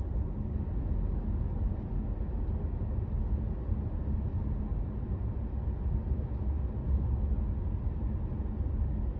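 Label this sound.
car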